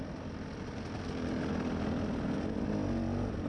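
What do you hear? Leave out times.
Off-road vehicle engine running through a trail ride, its revs rising and falling again and again.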